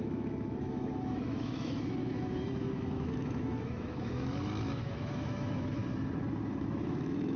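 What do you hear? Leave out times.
Kawasaki Vulcan 900's V-twin engine revving up and down again and again as the cruiser is ridden through tight turns, its pitch rising and falling with each opening and closing of the throttle.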